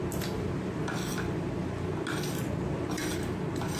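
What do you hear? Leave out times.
Light clicks and clatter of eating with the hands: small crab shells being picked apart and fingers working rice on a metal plate, about eight sharp clicks spread through, over a steady low hum.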